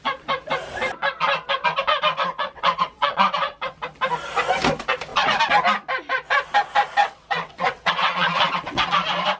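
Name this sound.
goose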